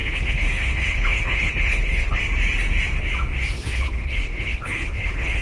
Birdsong, Sony PCM D50 + Soundman OKM II
Taipei City, Taiwan, 13 September